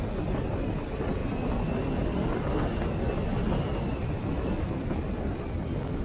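Vespa GTS scooter riding at steady speed: a constant low engine and road rumble mixed with wind rush on the microphone, with a faint high whine that drifts a little in pitch.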